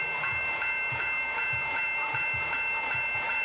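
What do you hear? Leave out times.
Railway level-crossing warning bell ringing over and over at a quick, even pace as the crossing lights flash for an approaching train.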